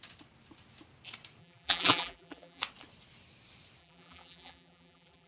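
Paper craft supplies, tickets among them, being handled: soft rustling and scattered light clicks, with a louder rustle about one and a half seconds in.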